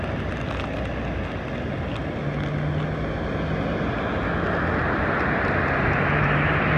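Rushing water of a river pouring over a low dam, swollen with snowmelt, getting steadily louder over the last few seconds. A faint low hum sits underneath.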